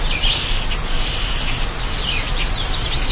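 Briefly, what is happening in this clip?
Countryside ambience: many short, high chirps from small birds keep coming at irregular intervals over a steady low background rumble.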